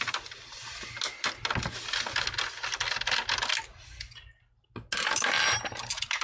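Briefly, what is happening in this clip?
Irregular clicks, taps and scrapes of a screwdriver working the screws of an all-in-one computer's metal hard drive cage, with small metal clinks and plastic rattles from the parts being handled. There are a couple of brief pauses.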